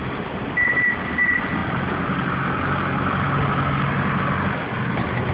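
An engine running steadily, with two short high beeps in quick succession about half a second in.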